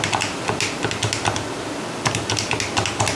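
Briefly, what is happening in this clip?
Buttons being pressed on a TI-84 Plus graphing calculator.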